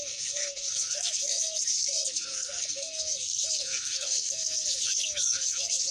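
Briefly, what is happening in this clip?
Morning chorus of many birds.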